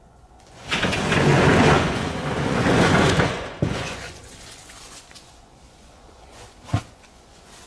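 Old wooden sliding shed door rumbling along its track for about three seconds, ending with a sharp knock as it stops; another short knock comes a few seconds later.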